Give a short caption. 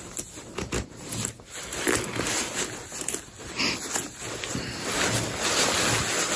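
Rustling of a Canada Goose Lodge Hoody's nylon shell and down fill as the jacket is handled and turned over, with scattered light clicks and taps.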